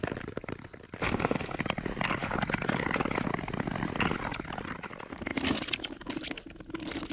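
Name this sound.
ice skates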